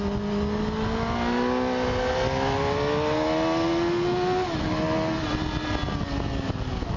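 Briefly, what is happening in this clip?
Suzuki GSX-R1000 K5's inline-four engine heard from the rider's seat on track, its pitch climbing under throttle and falling away into the corners several times over, with wind rush over the microphone.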